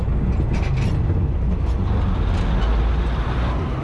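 Train engine running with a steady low rumble as the train approaches along the market tracks.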